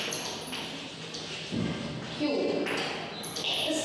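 Chalk tapping and scraping on a blackboard while writing, with brief low speech about two and a half seconds in.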